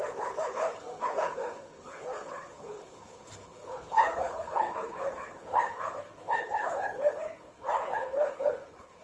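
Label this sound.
dog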